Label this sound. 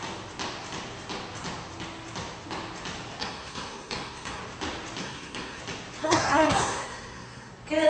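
footsteps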